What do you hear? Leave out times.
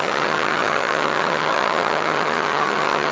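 Steady road traffic noise.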